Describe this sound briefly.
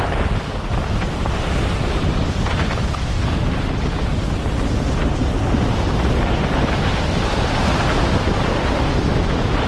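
Wind buffeting a helmet camera's microphone while skiing fast downhill, with a rushing hiss from the skis sliding and carving on snow that swells and eases through the turns.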